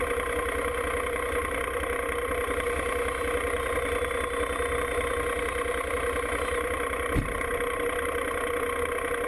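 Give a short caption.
John Deere 2305 compact tractor's three-cylinder diesel idling steadily, with a few sharp knocks breaking through now and then.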